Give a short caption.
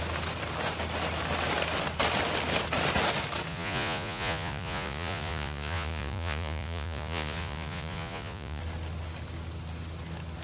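Plastic bag of dried pancit canton noodles crinkling and crackling as it is handled and emptied, with a few sharper snaps, over a steady low hum.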